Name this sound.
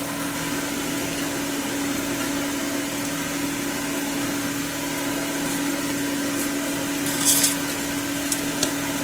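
paper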